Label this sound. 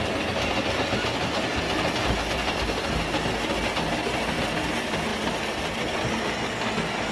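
model train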